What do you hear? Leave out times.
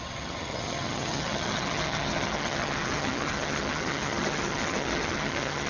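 JR West Special Rapid electric train (225-0 series coupled with 223-2000 series) running through the station at speed without stopping.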